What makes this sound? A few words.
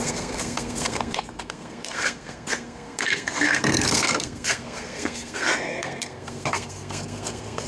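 hand tools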